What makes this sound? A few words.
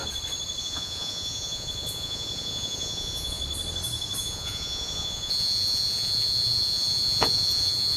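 insects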